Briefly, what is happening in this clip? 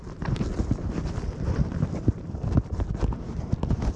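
Low rumble with many irregular knocks and rattles, as inside a moving Las Vegas monorail car.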